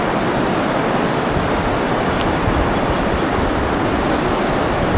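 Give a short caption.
Steady rush of river water flowing over stones, with light wind buffeting on the microphone.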